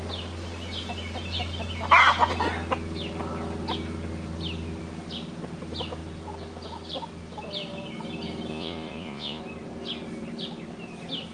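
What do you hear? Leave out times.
A flock of free-range chickens, a rooster and hens, clucking.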